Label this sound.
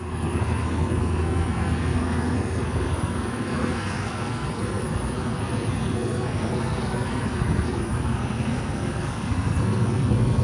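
vehicle engine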